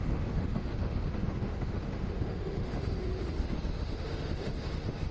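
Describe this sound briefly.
Motorcycle engine on the move.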